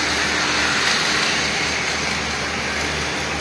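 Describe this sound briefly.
N scale model trains running on the layout.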